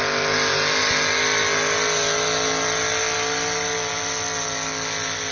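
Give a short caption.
Small-block V8 engine of a 4x4 pull truck running hard as it drags a weight-transfer sled.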